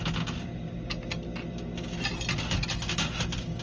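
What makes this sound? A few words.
coin pusher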